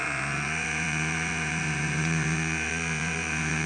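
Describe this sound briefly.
Onboard sound of a HobbyZone Super Cub's electric motor and propeller in flight: a steady, high, buzzing whine.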